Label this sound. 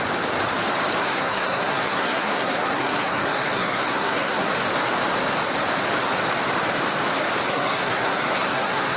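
floodwater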